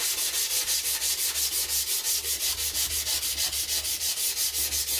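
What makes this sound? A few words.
hand sanding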